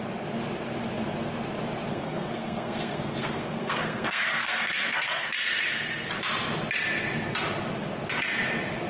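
Sharp metallic clanks and taps on steel, some with a short ring, as steel parts and tools are knocked against a heavy steel-tube beam. They come in an irregular run starting about three and a half seconds in, over a steady low hum.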